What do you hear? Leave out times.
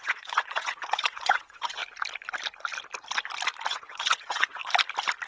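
A dog barking.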